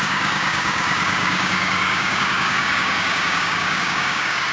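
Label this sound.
motorcycle engine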